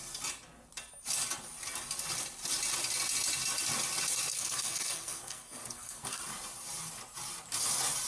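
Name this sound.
cordless drill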